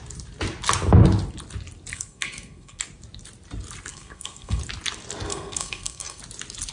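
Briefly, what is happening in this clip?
Sticky slime being squeezed and kneaded by hand, making wet squelches and small popping clicks.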